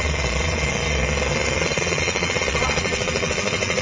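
Drag bike's two-stroke engine held at steady high revs while the bike stands still, with a rapid, even pulse.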